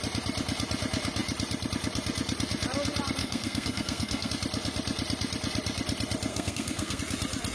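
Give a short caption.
An engine running steadily at an even, fast beat that does not change, with faint voices now and then.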